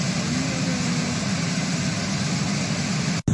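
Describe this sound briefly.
Floodwater rushing through a flooded underground passage, a steady rush of noise.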